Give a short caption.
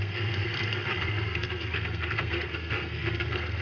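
Big-block V8 of a dirt modified race car, heard from inside the cockpit, running at a fairly steady pitch.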